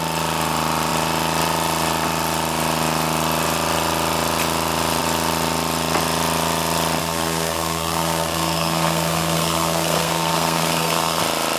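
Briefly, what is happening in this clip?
Diesel engine running steadily.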